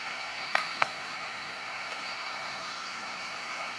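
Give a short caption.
At-home laser hair-removal handset running with a steady fan-like hiss.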